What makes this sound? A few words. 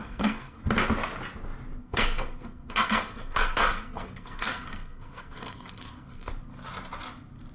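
card pack wrapper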